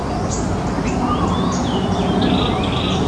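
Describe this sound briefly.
Birds chirping and trilling in short high calls again and again over a steady outdoor background hum.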